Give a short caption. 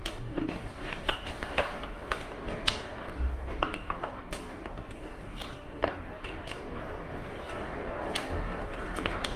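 A person chewing close to a clip-on microphone, with many irregular crisp clicks and crunches.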